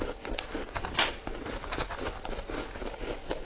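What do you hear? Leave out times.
A person biting and chewing ice close to the microphone: dense, unbroken crunching with no pauses.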